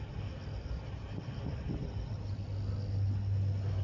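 Jet engines of a Boeing 787-9 airliner rumbling low and steady on the runway at the start of its takeoff, growing somewhat louder about three seconds in.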